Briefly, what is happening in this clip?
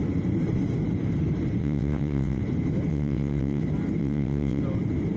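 Steady cabin noise of a Boeing 737 airliner on its descent to land: an even, loud rumble of engines and rushing air heard from inside the cabin beside the wing, with a faint high steady tone over it.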